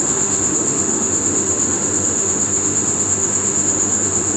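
A steady, high-pitched pulsing trill over a faint low hum, with no separate clatter or knocks.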